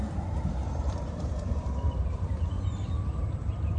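Steady low rumble of a moving golf cart: wind buffeting and road noise as it rolls along a paved road.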